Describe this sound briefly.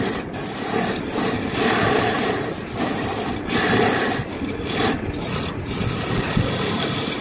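Hand-held turning tool cutting a spinning wooden blank on a lathe: a continuous rasping shave of wood, broken by many short dips as the cut lightens or the tool lifts.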